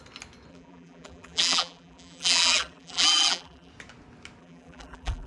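Cordless drill fitted with a 1¼-inch hole saw, run in three short trigger bursts. Its motor whine rises and falls with each burst, with light clicks and knocks between them.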